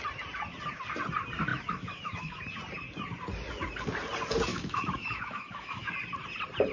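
A flock of young white meat chickens peeping and clucking, many short high calls overlapping continuously.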